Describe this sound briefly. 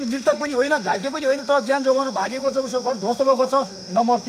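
A man speaking to a gathered crowd, over a steady high-pitched hiss that runs throughout.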